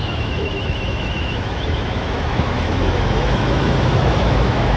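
Wind blowing across the microphone outdoors: a steady rush with a low rumble that gets a little louder about halfway through, with faint distant voices from the field.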